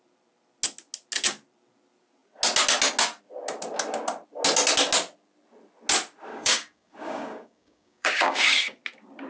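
Small magnetic balls snapping and clacking together in quick clusters of sharp clicks, with softer rattling between the clusters.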